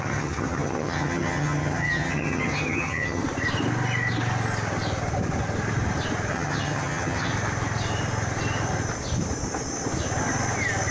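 Motorcycle engine running at low speed over a bumpy dirt track, with knocks from the bumps and birds chirping a few times.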